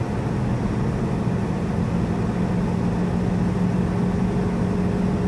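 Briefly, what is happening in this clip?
Car cabin noise from engine and tyres while driving on a boulevard.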